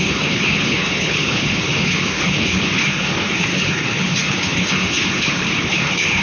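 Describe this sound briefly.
Awam Express passenger coaches rolling past on the rails.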